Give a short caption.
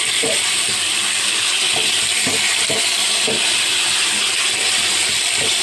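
Whole red fish frying in hot oil in a steel kadhai.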